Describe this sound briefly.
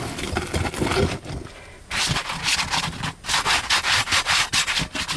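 Leather-gloved hands scraping and brushing sand and ashes off a pot buried in a fire pit's coals.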